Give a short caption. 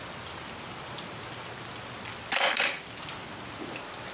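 Homemade wooden catapult firing.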